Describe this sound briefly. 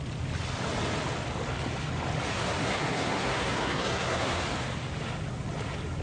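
Sea surf washing onto a sandy beach, with wind buffeting the microphone.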